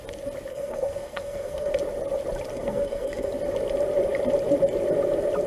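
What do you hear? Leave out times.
Muffled underwater sound heard through a submerged camera: water moving with scattered crackling clicks over a steady hum.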